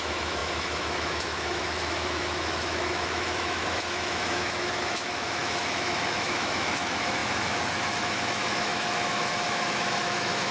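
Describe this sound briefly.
Amtrak GE Genesis P32AC-DM diesel locomotive passing close by, its engine running with a steady whine.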